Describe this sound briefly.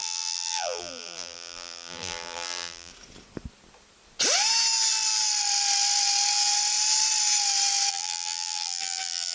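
Air-powered cut-off tool with a small abrasive wheel cutting a 6 mm steel Allen wrench.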